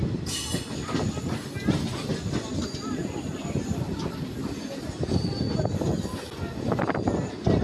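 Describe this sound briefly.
Passenger train running through junction points, heard at an open coach doorway: a continuous wheel rumble with rapid clickety-clack over rail joints and crossings, and some wheel squeal.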